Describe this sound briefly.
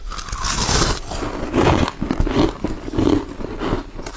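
Clumps of freezer frost crunching in close-up as they are pressed, broken off and bitten: a dense run of crackly crunches.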